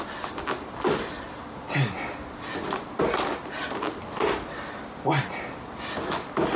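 A man breathing hard through a bodyweight floor exercise: a sharp exhale or grunt about once a second, some of them voiced.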